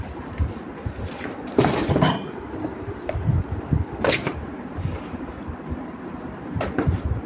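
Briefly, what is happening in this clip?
Kittens playing with a cardboard box: scattered light knocks, scuffs and scrapes of paws and bodies against the cardboard and the box shifting on the table.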